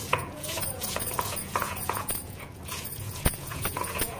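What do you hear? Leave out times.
Stone roller (batta) being pushed and rocked over a stone grinding slab (sil), crushing sliced onion into paste: repeated irregular stone-on-stone knocks with gritty scraping between them.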